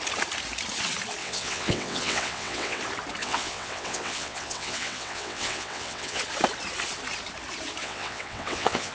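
Hands washing cut fish pieces in water in a steel bowl: wet squelching and sloshing, with a few sharp clicks as the pieces knock together or against the bowl.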